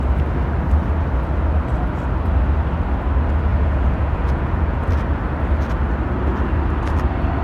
Close freight train on bridge, walkers pass by, Vltavanů, Praha, Czechia - Close freight train on bridge, 4 walkers pass by